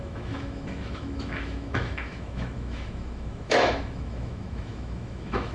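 A person moving about a room: light taps and rustling, one sharp knock about three and a half seconds in, and two softer knocks a little later.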